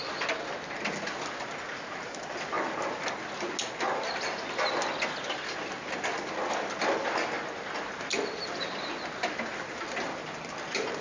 rain: Severodvinsk, Russia - rain
Ночной дождь, капли стучат по карнизам окон.
Night rain drops tapping on the ledges of windows.
Recorded on Oktava MK-012 stereo set + SD MixPre-D + Tascam DR-100 mkII
Severodvinsk, Arkhangelsk Oblast, Russia